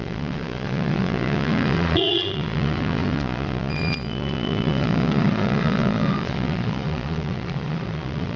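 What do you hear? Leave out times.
Steady road-traffic noise with about five short vehicle horn toots scattered through it.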